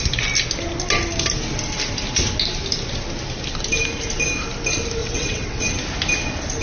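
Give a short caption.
Desi ghee dripping into a clay cooking pot over a gas flame, with faint, irregular crackles and ticks as it heats.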